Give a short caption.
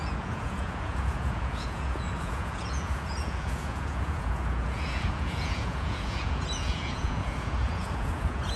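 A flock of white cockatoos calling from a lawn.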